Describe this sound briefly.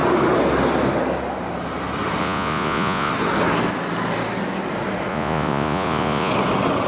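Diesel buses and coaches driving along a road in traffic.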